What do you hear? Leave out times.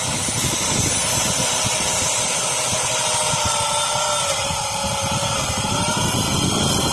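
Electric hand drill with a long twist bit boring a leg hole through a wooden stool seat, running steadily with a motor whine.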